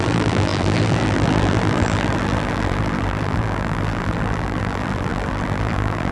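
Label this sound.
ambient noise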